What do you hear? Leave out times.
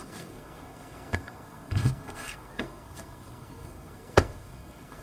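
Salt-bread dough being divided and rounded by hand on a silicone baking mat: soft rubbing and patting.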